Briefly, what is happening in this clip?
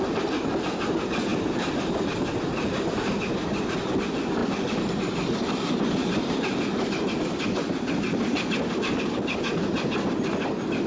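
LNER A4 Pacific 'Bittern', a three-cylinder steam locomotive, hauling its train, heard from an open carriage window: a steady loud run of exhaust and rolling coaches with clickety-clack from the wheels on the rail joints.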